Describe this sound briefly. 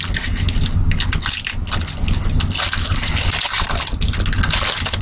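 Trading-card pack wrapper crinkling and tearing in the hands as a pack is opened, in irregular bursts of rustling.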